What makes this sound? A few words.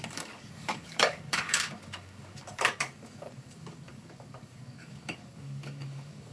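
cable handling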